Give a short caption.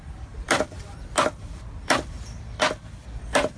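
Cleaver chopping pieces of Muscovy duck on a round wooden chopping block.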